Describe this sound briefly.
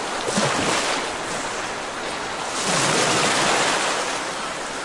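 Sea surf washing on a sandy shore.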